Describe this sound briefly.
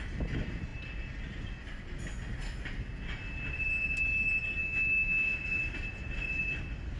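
CSX freight train's hopper cars rolling past with a steady low rumble of wheels on rail.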